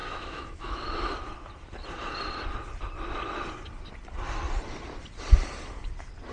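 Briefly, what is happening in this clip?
A person's breathing close to the microphone while walking.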